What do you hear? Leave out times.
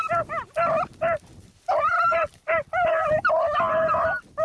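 Several beagles baying on a rabbit's trail: rapid, repeated hound voices that overlap, with only brief pauses as the dogs give tongue while running the line.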